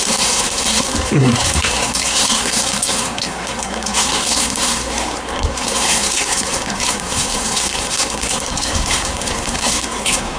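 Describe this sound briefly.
Close-miked eating sounds: chewing and crackly crunching of fried chicken, with scattered clicks and rustles.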